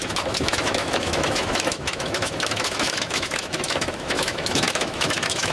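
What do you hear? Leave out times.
Heavy wind-driven rain mixed with hail pelting the car's roof and windshield, heard from inside the cabin as a dense, continuous patter of impacts that does not let up.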